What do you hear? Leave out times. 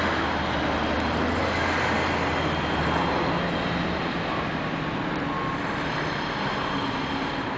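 Subway train running along an elevated steel structure: a loud, steady rumble of wheels on rail.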